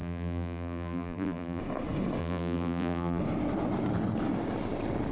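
A car engine running as the car draws up, the rumble growing louder in the middle, with two sharp clicks about one and one and a half seconds in.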